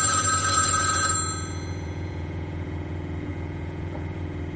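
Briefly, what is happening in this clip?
Old telephone bells ringing in several patterns.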